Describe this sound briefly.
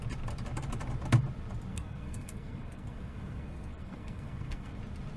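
Scattered small sharp clicks and light clatter of handling laptop parts and tools, about seven distinct clicks spread irregularly, over a steady low hum.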